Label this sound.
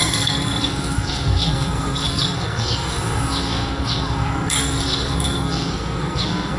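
bird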